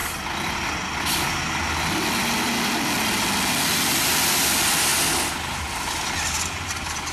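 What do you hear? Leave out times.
Heavy diesel earthmoving machinery working under load, engine pitch rising and falling as it pushes and eases off. A few sharp metallic clanks and a brief hiss break through the engine sound.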